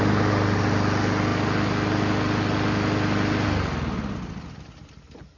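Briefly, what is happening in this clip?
Honda GCV160 single-cylinder lawn mower engine running steadily at a constant speed.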